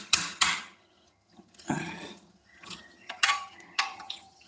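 A hammer tapping a steel crankshaft locking pin into its hole by the flywheel of a BMW N52 engine: three quick taps, a duller knock about two seconds in, then a few sharper strikes that ring briefly. The pin is binding and will not go in.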